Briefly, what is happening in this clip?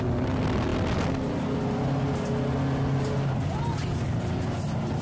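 Air-cooled VW flat-four engine of a lifted Baja Bug running under load while it drives off-road over dirt and gravel.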